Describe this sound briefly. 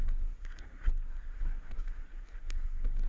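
A mountain bike riding fast down a loose, rocky dirt trail: wind rumbles on the microphone of a helmet-mounted camera, while the bike clatters with many short knocks and rattles over the bumps.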